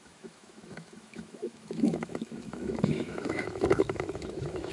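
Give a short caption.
Underwater sound through a camera housing on a speargun during a breath-hold dive.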